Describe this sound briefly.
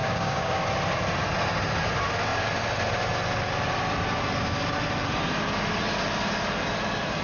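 John Deere 8R-series tractors, with six-cylinder diesel engines, running under load as they pull reversible ploughs through the soil.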